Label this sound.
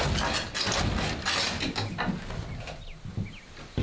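loom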